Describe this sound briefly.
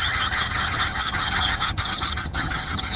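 A brood of nestling songbirds begging for food in a nest box.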